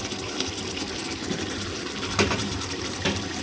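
Chicken in masala sizzling steadily in a pot after frying, with a few light ticks.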